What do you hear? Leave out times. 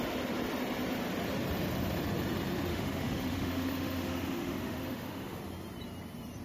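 Ensign hybrid tractor running under load as it pulls a multi-furrow mouldboard plough through the soil.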